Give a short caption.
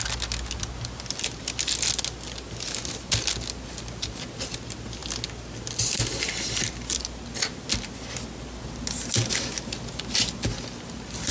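Paper stickers being peeled off their backing sheets and pressed onto a planner page, with rustling of paper and the clear plastic sheet beneath. Irregular soft rustles and crackles, with a few sharper ticks.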